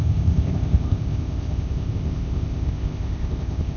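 Holden Commodore SS's V8 engine running with a steady low note and no sharp revving.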